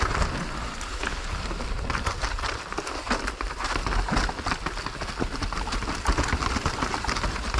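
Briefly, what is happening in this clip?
Mountain bike ridden fast down a rough trail: a dense, irregular clatter of the bike rattling over roots and rocks, with tyres on dirt. Wind buffets the helmet-mounted camera's microphone throughout as a low rumble.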